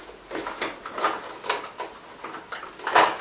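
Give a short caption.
Makeup cases and brushes being handled: a run of light clicks and clatters.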